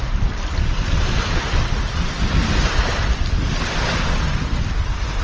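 Wind buffeting the microphone with a heavy rumble, over the rushing wash of lake waves against the bank, swelling about three seconds in and again near the end.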